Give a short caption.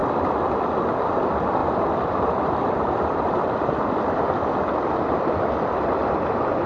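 A small river rushing over rocky rapids.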